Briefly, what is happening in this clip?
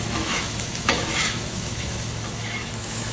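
Food sizzling on a hot flat-top griddle in a steady hiss, with a metal spatula scraping and clicking against the griddle surface a few times.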